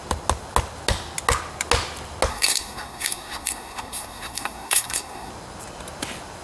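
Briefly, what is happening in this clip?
Knife carving a split stick of dry wood into a feather stick: faint, even scraping strokes as thin curls are shaved off.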